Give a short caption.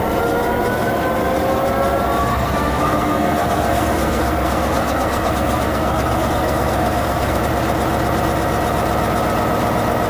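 Class 66 locomotive's two-stroke V12 diesel engine heard from inside the cab.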